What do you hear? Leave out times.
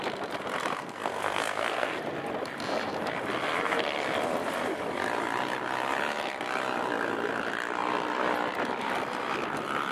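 Racing quad (ATV) engines running hard on a motocross track, a loud continuous drone whose pitch rises and falls as the riders rev and ease off.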